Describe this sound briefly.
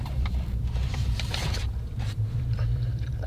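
A person chewing and crunching food close to the microphone, in scattered short crisp bites, over a steady low hum.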